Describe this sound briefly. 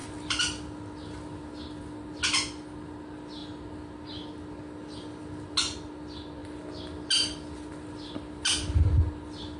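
Green-cheeked conures fluttering and shifting while being hand-fed from a syringe.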